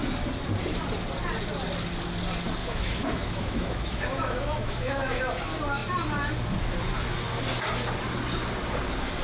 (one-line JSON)
{"title": "鳳山第一公有零售市場, Kaohsiung City - in traditional market", "date": "2018-03-30 10:19:00", "description": "Walking in traditional market blocks, motorcycle", "latitude": "22.62", "longitude": "120.36", "altitude": "14", "timezone": "Asia/Taipei"}